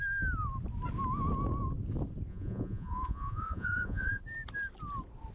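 A person whistling a slow, wandering tune, breaking off for about a second partway through, over a low rumble.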